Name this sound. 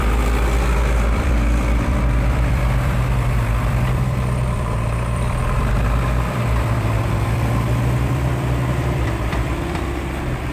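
backhoe loader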